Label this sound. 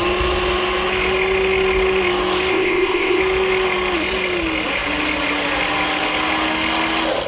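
toy motor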